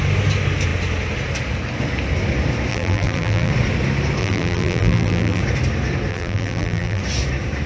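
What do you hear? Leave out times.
Jeepney engine running, heard from inside the open passenger cabin, with road traffic around it.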